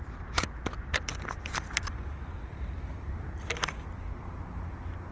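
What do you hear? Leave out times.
Scattered knocks and clicks over a low rumble.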